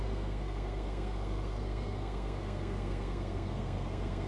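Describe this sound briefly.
Cessna 140's four-cylinder air-cooled engine and propeller, heard inside the small cabin, running at reduced power through a landing approach and touchdown: a steady, loud drone with airflow noise over it.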